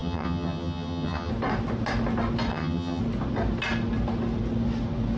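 A wrench clinking against bolts and metal mounting hardware: a few irregular sharp metallic clinks, the loudest about three and a half seconds in, over a steady low hum.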